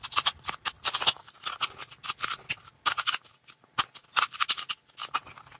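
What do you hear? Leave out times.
Multitool pliers snipping and crimping the thin rim of an aluminium drink can: scattered faint snips and clicks.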